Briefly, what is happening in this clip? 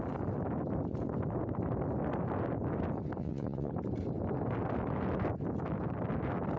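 Wind blowing across the microphone: a loud, steady rumble with gusts.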